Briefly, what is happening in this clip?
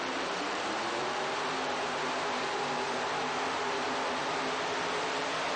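Two-wheel-drive pulling truck's engine running at high revs under full load as it drags a weight-transfer sled, the pitch held nearly steady.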